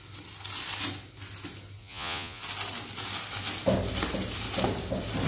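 Plastic sheeting crinkling and a cloth strip rustling as the strip is pulled and knotted tightly over a plastic-covered pot lid, in several bursts that get busier in the second half. A low steady hum sits underneath.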